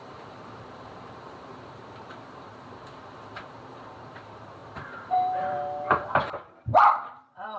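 Two-tone doorbell chime ringing ding-dong, a higher note then a lower a half, about five seconds in. A couple of sharp knocks and one loud short burst follow near the end.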